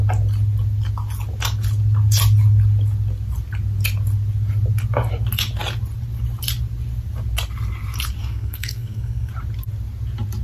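A person chewing and biting french fries and chicken nuggets close to the microphone, with many small scattered crunches and mouth clicks over a steady low hum.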